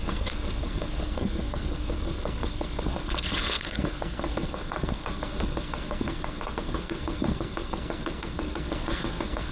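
Moriya Stirling hot-air engine running fast and driving a fan, its moving parts ticking rapidly and evenly as the table under it rattles, with a few sharper clicks along the way.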